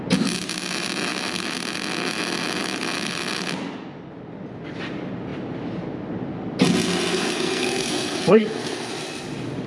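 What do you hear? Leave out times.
Electric arc welding.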